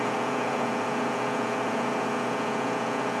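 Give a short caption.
Steady machinery hum with several held tones over a constant hiss, unchanging throughout, as heard aboard a large heavy-lift vessel.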